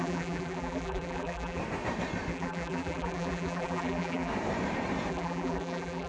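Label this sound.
train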